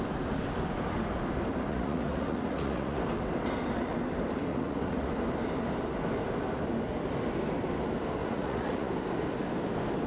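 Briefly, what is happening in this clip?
Kawasaki R211A subway train pulling out and accelerating away: the whine of its traction motors rises in pitch over a steady rumble and rattle of wheels on rail, which carries on as the train runs into the tunnel.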